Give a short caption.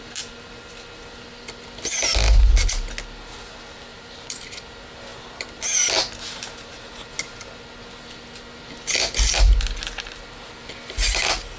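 DeWalt cordless drill/driver running in four short bursts, fastening the Z-axis motor bracket to the router base, with small clicks of metal hardware being handled between bursts.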